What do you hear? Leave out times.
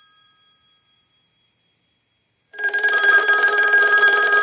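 Western Electric 500DM rotary telephone's bell ringing.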